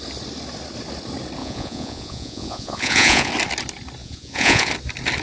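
Plastic sack rustling and crinkling as it is handled, in two loud bursts about three and four and a half seconds in, over a low steady rumble.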